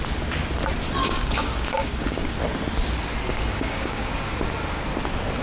Van Woustraat, Amsterdam, Nederland - Oversteek momentje / Crossing moment
(description in English below)
Het is oppassen geblazen op de drukke van Woustraat. Deze straat steek je niet zomaar over, zeker niet met kinderen. Om aan de andere kant van de wijk te komen, kun je niet om dit oversteekmomentje heen. De rust keert vrij snel terug zodra dit punt gepasseerd is. Dan keert de rust weer terug.
You have to watch out while you are at the van Woustraat. This street you don't cross just at random, especially not with children. To get to the other part of the neighbourhood, you're forced to cross this street. The peace returns quite quickly once this point is passed and the tranquility of the neighbourhood returns.
Amsterdam, The Netherlands, 10 September